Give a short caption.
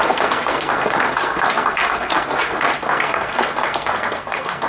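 Small audience applauding.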